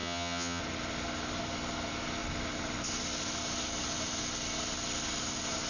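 Compressed-air spray gun spraying primer: a short hiss under half a second in, then steady hissing from about halfway through. Under it runs the steady hum of the air compressor.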